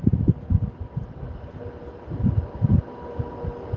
Sound effects > Vehicles
tram approaching from distance occasional wind
Tram approaching to pass by at a steady speed, with some occasional wind disturbing the recording. Recorded from an elevated position, in an urban environment, using the default device microphone of a Samsung Galaxy S20+. TRAM: ForCity Smart Artic X34
approaching, tram, transport, urban, windy